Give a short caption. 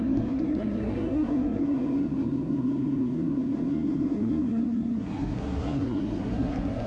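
Enduro motorcycle engine running at steady road speed, with sudden jumps between riding clips.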